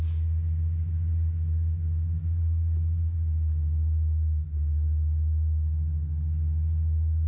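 Power wheelchair driving along: a steady low hum and rumble from its drive motors and wheels, with a short click about half a second in.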